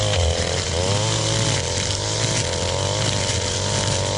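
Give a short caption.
Gas string trimmer (weed eater) engine running at cutting speed as it clears grass and brush, its pitch rising and falling with the throttle.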